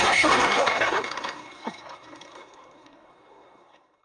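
A car rear-ending a pickup truck, heard from the dashcam inside the car: a sudden loud crash as the hood crumples, with about a second of crunching and breaking that then dies away. A single further knock follows a little later.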